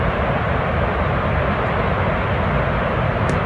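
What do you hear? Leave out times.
Steady, unchanging roar of water pouring down the eroded Oroville Dam spillway, heard through a phone livestream that cuts off the high end.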